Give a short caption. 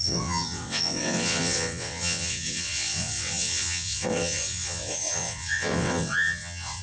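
Animal calls: high short chirps.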